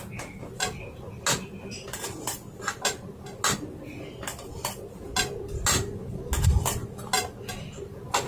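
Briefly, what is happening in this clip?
Pen and metal ruler on a cutting mat: scattered light clicks and taps as the ruler is set down and shifted and pen lines are ruled, with a few soft thumps.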